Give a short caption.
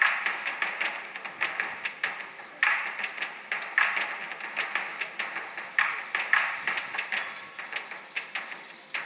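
Large-scale model Union Pacific steam locomotive and tender running past on garden railway track, with a dense clatter of wheels clicking over the rail joints.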